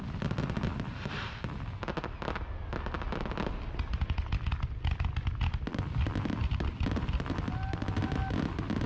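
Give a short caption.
Fireworks display.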